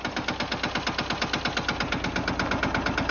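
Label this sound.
tractor engine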